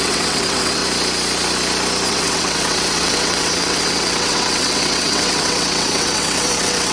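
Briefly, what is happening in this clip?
Gasoline-engine band sawmill running under load as its blade cuts through a Western Hemlock log, a steady engine note with the hiss of the blade in the wood.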